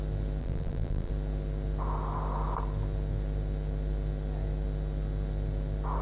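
A steady low hum with faint hiss. About one and a half seconds in, a brighter band of hiss opens and cuts off with a click a second later, then opens again near the end.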